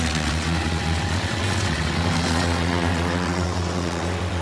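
Avant compact loader with its front-mounted 1500 rotary mower attachment cutting grass. The engine runs steadily as a constant low hum, with a dense rushing noise over it from the spinning mower deck.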